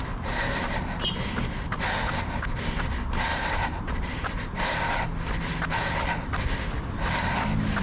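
A runner's heavy breathing, close to the microphone, with a hard breath about every second and a half, from jogging up a steep grade. Short footfall clicks and a steady low rumble lie underneath.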